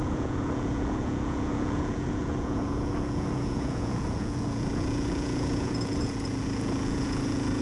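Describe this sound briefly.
Single-cylinder dual-sport motorcycle engine running at a steady cruising speed on a gravel road, heard from the bike itself with wind rumble on the microphone.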